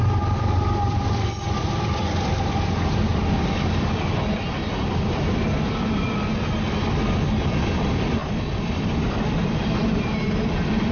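Freight train rolling past, a loud, steady rumble and rattle of cars and wheels on the rails.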